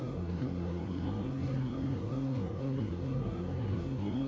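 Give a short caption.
Cabin sound of a JR Hokkaido H-100 DECMO diesel-electric railcar under way: a steady engine-generator drone with a buzzing rattle from something vibrating somewhere in the car.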